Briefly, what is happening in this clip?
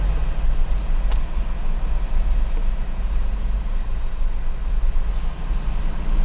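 Steady low engine rumble of a heavy vehicle such as a diesel truck.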